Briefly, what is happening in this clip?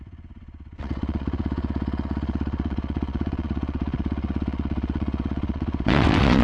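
Dirt bike engine revving up and down, rising and falling over and over as it rides a rocky trail, heard from a helmet-mounted camera.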